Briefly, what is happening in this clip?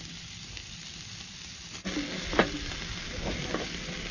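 Ribs sizzling steadily on a grill, with metal tongs clicking against the grate and meat as the ribs are moved.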